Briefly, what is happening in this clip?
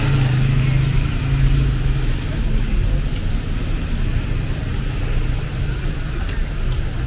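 City street traffic: a steady low rumble of car engines running nearby.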